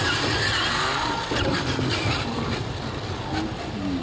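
Electric RC monster truck driving over dirt, its motor whining and shifting in pitch with the throttle. A sharp knock about one and a half seconds in.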